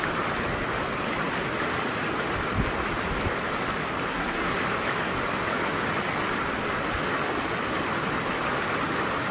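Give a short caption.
Fast mountain river rushing and churning over rocks and boulders in a steady roar of water.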